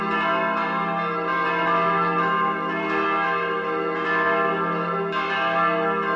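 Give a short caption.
Several church bells pealing together, the Easter ringing that announces the Resurrection.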